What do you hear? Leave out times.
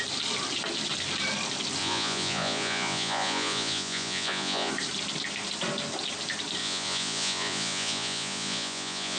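Ribbon fish pieces deep-frying in hot oil in a wok: a steady sizzle dense with small crackles and pops.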